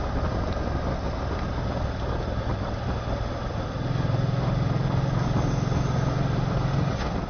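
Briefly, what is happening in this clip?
V-twin cruiser motorcycle engine running while under way.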